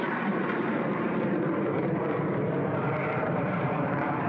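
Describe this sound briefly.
Jet engines of US Air Force Thunderbirds F-16 fighters flying overhead.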